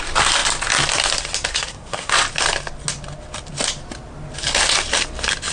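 Packaging crinkling and rustling in irregular bursts as the parts of a model kit are handled and unwrapped.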